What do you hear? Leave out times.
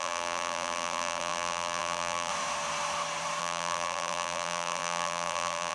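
Plastic vacuum storage bag crinkling and rustling as it is smoothed by hand.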